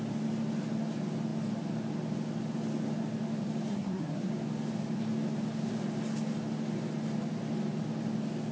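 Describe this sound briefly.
A steady low hum in a quiet room, even throughout.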